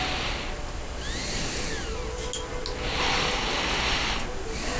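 Metal dental instruments clicking sharply twice in the mouth, with spells of hiss, the longer one about three seconds in, lasting about a second and a half.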